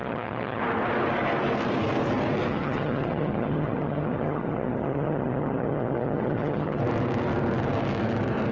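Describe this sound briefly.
F-35 fighter jet engine roaring loudly and steadily overhead.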